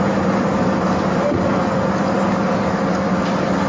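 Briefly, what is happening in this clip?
Steady mechanical hum with a low tone, of the idling-engine or ventilation kind.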